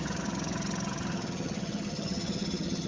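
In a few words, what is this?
ATV engine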